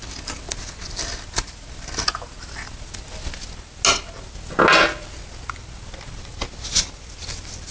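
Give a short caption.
Handling and scrubbing of a plastic motorcycle coolant reservoir tank being cleaned with a bottle brush: scattered clicks, scrapes and knocks.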